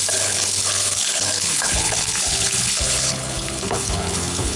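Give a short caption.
Kitchen knife chopping an onion on a wooden cutting board in several sharp strikes.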